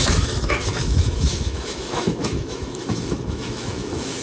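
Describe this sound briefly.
A small cardboard shipping box being opened and its contents handled by hand: irregular rustling and scraping.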